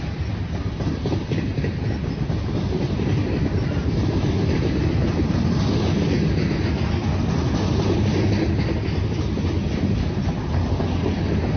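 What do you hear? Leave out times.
Freight train of open-top gondola cars rolling past at close range: a steady rumble with wheels clicking over the rail joints. It eases off as the last cars go by.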